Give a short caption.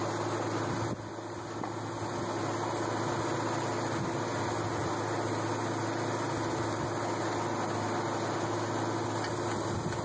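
Steady machine hum with a hiss from a low-pressure roof-cleaning spray rig, its air-powered pumps feeding gel to a spray wand.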